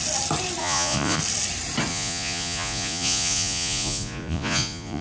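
Tap running into a sink, shut off about four seconds in, with a few knocks and a ringing clink near the end.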